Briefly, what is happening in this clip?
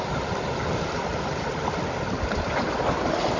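Sea waves washing over coastal rocks, with wind buffeting the microphone in a steady low rumble.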